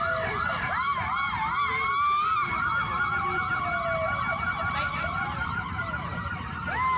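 Several emergency-vehicle sirens sounding at once, overlapping: a fast yelp warbling steadily while slower wails rise and fall, one long wail swelling and falling near the end.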